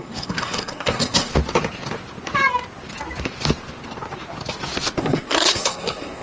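Plastic skirting board being handled and pressed against the wall at floor level: scattered light clicks, taps and scrapes, loudest about five seconds in. A short falling squeak about two seconds in.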